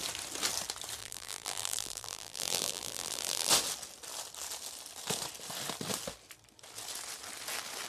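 Clear plastic sari packaging crinkling and rustling as a string-tied bundle of packed saris is handled, in irregular crackles and swishes with a brief lull about six seconds in.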